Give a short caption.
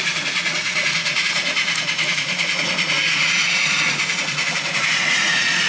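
A model steam train rolling around a curve of track: a steady whirring of wheels and motor, with a high note that slowly sways up and down in pitch.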